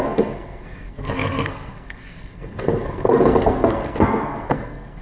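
Three-strand polypropylene rope being hauled through the sheaves of a triple pulley block and dragged across a wooden table: two spells of rustling, scraping rope noise, with a few sharp knocks.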